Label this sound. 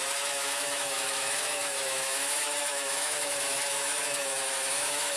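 motorcycle engine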